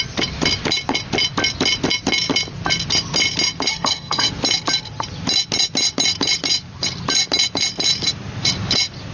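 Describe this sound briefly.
Wooden pestle pounding red chillies and garlic in a wooden mortar.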